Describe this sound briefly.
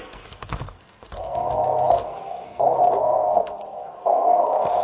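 Light clicking of typing on a laptop keyboard.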